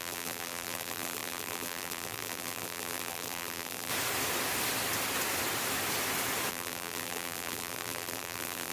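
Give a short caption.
Steady rain falling on a tin roof: an even, unbroken hiss with no single drops or knocks standing out.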